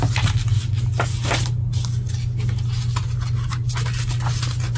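Soft paper and card rustling with a few light taps as a paper tag is slid into a file-folder pocket and thick journal pages are turned by hand, over a low steady hum.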